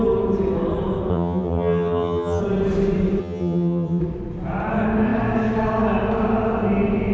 Gyumri, Arménie - Holy mysteries (sacraments)
Orthodox Deacon and Priest sing during the first part of the church service : preparing the sacraments. Everyone is moving into the church, so people make a lot of noise.
Gyumri, Armenia, 9 September, ~09:00